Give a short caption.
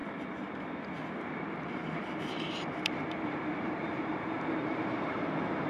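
A locomotive-hauled Intercity train running slowly over the station pointwork: a steady rumble of wheels on rails that slowly grows louder.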